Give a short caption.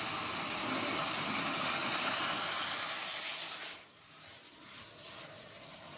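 Hunslet-built J94 Austerity saddle tank steam locomotive hissing steam as it moves slowly beneath the footbridge, with a few knocks. The hiss builds to its loudest.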